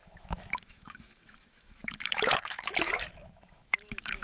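Water splashing and gurgling against a camera housing as it comes up through the sea surface, with scattered sharp knocks and a loud burst of splashing about two seconds in.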